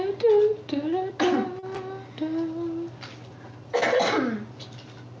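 A person's voice: indistinct murmured speech and vocal sounds, with one loud, harsh cough about three and a half seconds in.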